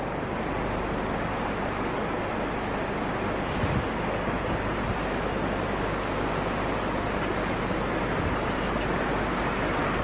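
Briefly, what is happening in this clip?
Steady rushing noise of a vehicle driving over a rough, wet, unpaved mountain track, with tyre, engine and running-water noise blended together.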